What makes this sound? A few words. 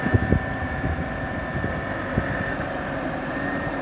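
telehandler engine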